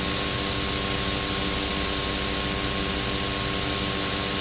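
Steady hiss with a few faint, constant hum tones: the background noise of a VHS tape transfer, with no other sound.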